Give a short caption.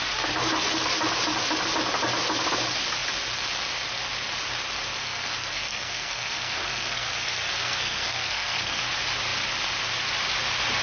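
Food sizzling in oil in a frying pan, with louder, busier spells where it is being stirred or tossed.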